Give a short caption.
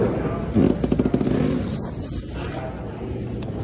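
A church congregation getting to its feet: shuffling, clothing and a few knocks and thumps from the wooden pews and kneelers, with indistinct murmured voices in a large room.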